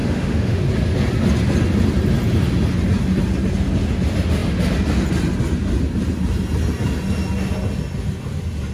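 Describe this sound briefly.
Freight train's tank cars and hopper cars rolling past: a steady, loud rumble of steel wheels on the rails.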